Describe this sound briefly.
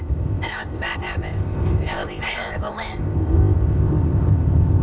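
Steady low rumble of road and engine noise inside a car's cabin while driving on a highway.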